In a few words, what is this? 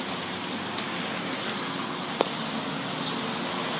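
traffic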